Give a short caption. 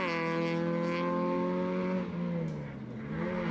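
Citroen Saxo rally car's engine revving hard, its pitch climbing and falling repeatedly with several sudden drops as the driver lifts off or shifts, while the car is thrown through tight turns with tyres squealing on the asphalt.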